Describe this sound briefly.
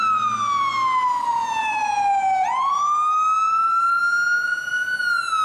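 Spartan/Smeal fire engine's siren on a slow wail.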